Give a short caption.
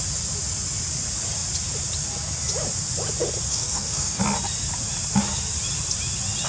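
Steady, high-pitched insect chorus, shrill and unbroken, over a low rumble.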